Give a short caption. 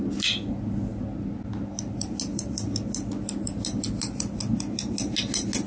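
A small glass vial of glitter being tapped with a thin stick to shake the glitter out.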